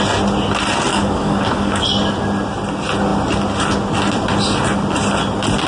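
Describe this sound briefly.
Small aquarium air-flow control valves poured out of a plastic bag and clattering onto a tabletop.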